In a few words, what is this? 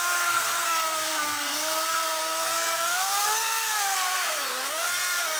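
chainsaw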